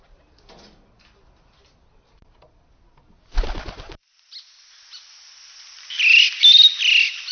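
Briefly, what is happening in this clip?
Campo flicker calling: a run of loud, sharp calls with sliding pitch in uneven groups over a steady high whine. Earlier come two short bursts of rustling noise.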